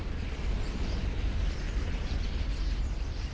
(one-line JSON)
{"title": "Novigrad, Croatia - meanwhile small town by the sea is still breathing air of dreams", "date": "2013-07-18 04:54:00", "description": "ride and walk at dawn, streets sonic scape with seagulls and air conditioners, pine trees and sea side sounds at the time, when light is purple blue, thousands of birds overnighting on old pine trees", "latitude": "45.32", "longitude": "13.56", "altitude": "5", "timezone": "Europe/Zagreb"}